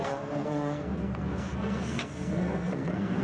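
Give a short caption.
Rally car engines revving hard at close range.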